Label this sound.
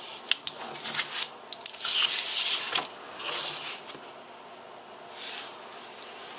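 knife cutting paper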